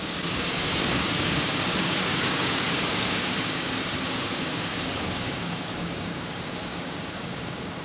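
A gust of wind rushing over an open field, a steady hiss that builds in the first second and eases off over the next few seconds.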